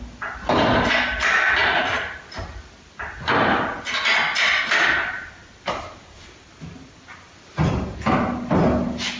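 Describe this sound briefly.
Hand-pumped hydraulic ram of an engine crane, worked in bursts of quick strokes that squeak and click, with some metal knocks as the subframe shifts on its strap.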